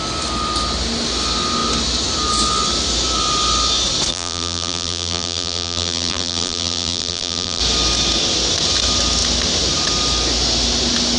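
Backup alarm on heavy machinery beeping in a steady repeating pattern, over the steady rumble and hiss of running equipment.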